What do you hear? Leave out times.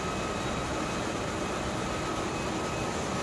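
Ship's engine-room machinery running: a loud, steady drone with a constant high-pitched whine on top of it.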